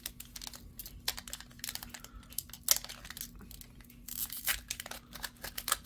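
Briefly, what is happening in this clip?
Foil wrapper of a Pokémon card booster pack being torn open and crinkled in the hands.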